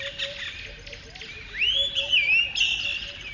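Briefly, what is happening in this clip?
Songbirds singing and chirping in waterside trees, several overlapping phrases of quick high chirps and warbles that come in runs. Under them, a faint low note is repeated at an even pace.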